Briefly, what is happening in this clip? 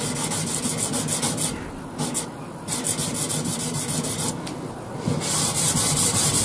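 Puukko blade stroked back and forth on a worn 600-grit abrasive grinder belt clamped to a board: runs of quick, hissy scraping strokes, broken by short pauses several times.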